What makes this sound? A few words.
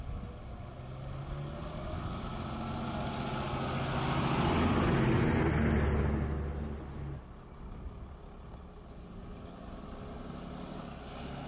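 fire engine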